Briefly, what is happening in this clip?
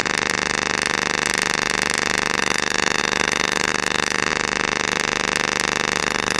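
AC TIG welding arc on aluminium at 230 amps from a 2.4 mm purple E3 tungsten electrode, burning steadily with the torch held in one spot: a steady buzz made of many even tones.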